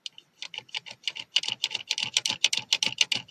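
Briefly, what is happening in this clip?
A Groot Happy Meal toy's button being pressed over and over, its plastic arm mechanism clicking as Groot's arm swings. There are a few clicks, a short pause.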